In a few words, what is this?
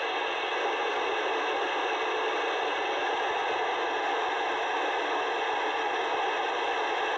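radio static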